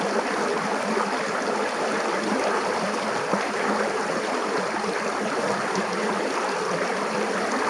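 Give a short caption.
Shallow river rapids running over rock ledges: a steady rush of water.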